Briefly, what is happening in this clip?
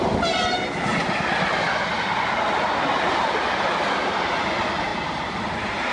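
SNCF BB 26000 electric locomotive hauling an intermodal freight train of container and tank-container wagons, growing louder as it approaches.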